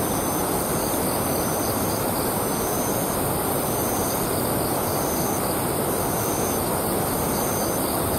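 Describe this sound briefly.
Insects chirping in summer fields and paddies.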